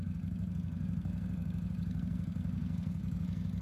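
Can-Am Outlander ATV engine idling steadily, with a rapid, even pulsing.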